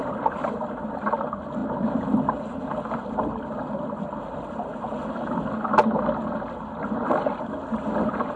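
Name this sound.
boat hull water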